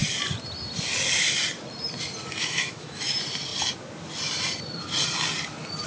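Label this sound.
dog brush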